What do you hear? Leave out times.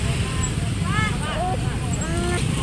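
Busy street-market ambience.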